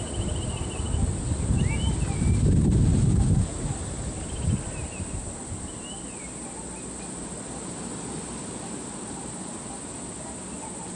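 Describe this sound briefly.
Steady, high-pitched drone of insects from the roadside forest, with a few faint bird chirps.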